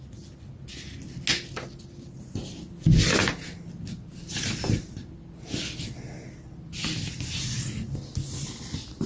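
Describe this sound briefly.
A sheet of paper being folded by hand and its crease rubbed flat against a tabletop.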